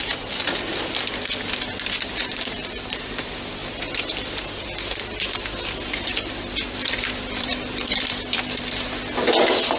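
Paper rustling and small light clicks as hanging files and cards are handled in a metal filing-cabinet drawer, over a faint steady hum. There is a louder crinkle about nine seconds in.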